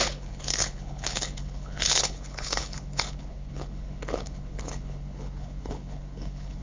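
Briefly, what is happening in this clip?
Kerupuk crackers being bitten and chewed.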